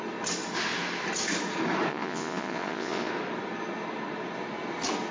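Aluminium corner crimping machine (LZJ-120E) at work: a few sharp metallic clicks and knocks as the frame corner and clamps are set. A rushing noise swells and fades about one and a half seconds in and again near the end.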